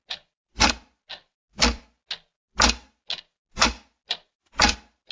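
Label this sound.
clock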